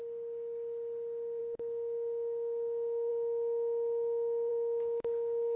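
A loudspeaker driving a Rubens' tube plays a steady pure sine tone near 460 hertz that grows gradually louder as the volume is turned up. The tone cuts out for an instant with a click twice, a couple of seconds in and about a second before the end.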